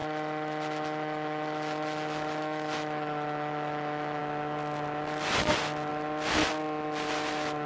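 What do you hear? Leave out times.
Electric motor and propeller of an FPV model aircraft running at a steady cruise throttle, heard as a constant pitched whine.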